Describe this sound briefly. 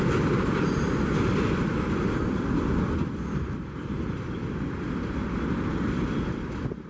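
Ten-car R62A subway train pulling out of an elevated station and running off down the track: a steady rumble of wheels on rail with clicks from the rail joints and faint wheel squeal.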